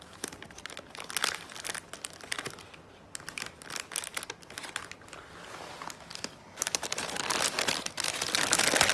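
Metallic foil gift wrap crinkling and rustling as a baby's hands paw at it, in irregular crackles that grow denser and louder near the end.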